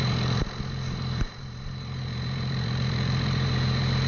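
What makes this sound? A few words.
truck engine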